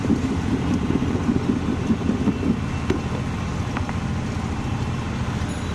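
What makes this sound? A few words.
bowl shaking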